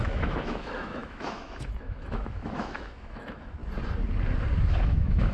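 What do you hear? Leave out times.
An e-bike descending a steep dirt-and-rock trail: wind rumbles on the rider-mounted camera's microphone over the clatter and knocks of the bike and its tyres on roots and rock.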